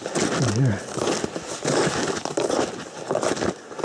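Snowshoe footsteps crunching in packed snow at a walking pace.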